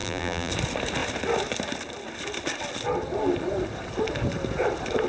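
Horses galloping over grass, irregular hoofbeats.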